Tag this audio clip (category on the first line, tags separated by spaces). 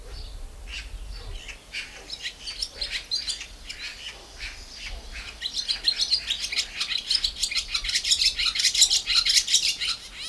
Soundscapes > Urban
Ambience April Gergueil H5 Outdoor Rural Spring Village Zoom